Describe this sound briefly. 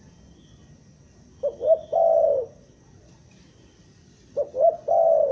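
Spotted dove (tekukur) cooing over and over.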